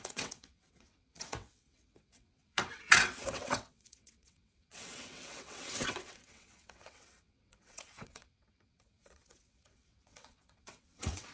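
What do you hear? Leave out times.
Irregular bursts of crinkling and rustling.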